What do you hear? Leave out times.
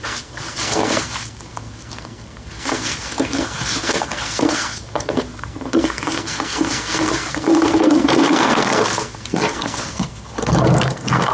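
A foam sponge loaded with shaving-cream lather is squeezed and wrung by hand, giving wet squishing and crackling of foam.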